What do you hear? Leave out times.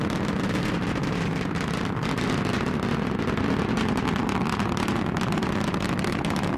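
Falcon 9 first stage, nine Merlin 1D engines, heard from the ground during ascent.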